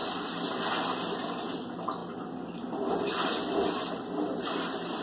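Kitchen sink faucet running, water splashing into the sink, the splashing swelling and easing as things are moved under the stream.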